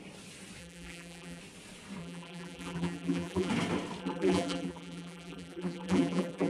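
Water running from a tap into a plastic basin of couscous grains and water: a steady splashing stream, with a few louder sudden sounds about four and a half and six seconds in.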